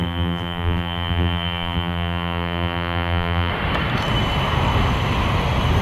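GE90 turbofans of a KLM Boeing 777 landing: a steady jet rumble with a thin high-pitched fan whine, growing a little louder over the last few seconds.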